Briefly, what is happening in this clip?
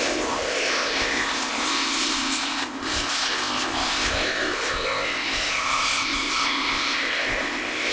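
El Chromino, a Chevrolet El Camino, doing a burnout: the engine is held at high revs while the rear tyres spin on the pavement, with a steady hiss over the engine.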